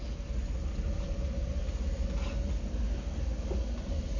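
Goods tempo's engine and drivetrain running, heard from inside the cab while it drives slowly over a rough unpaved road: a steady low rumble with a faint steady whine.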